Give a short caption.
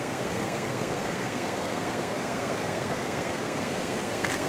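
Heavy surf from a rough, storm-driven sea breaking along the shore: a steady, unbroken rush of noise.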